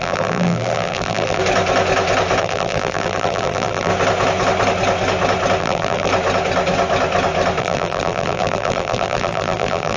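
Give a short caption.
Hy-Hoe 685B excavator's diesel engine starting.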